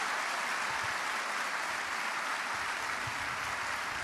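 Large indoor audience applauding steadily: a continuous wash of many hands clapping.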